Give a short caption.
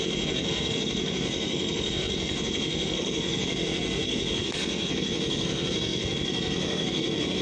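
A steady engine hum with a thin high whine runs without change.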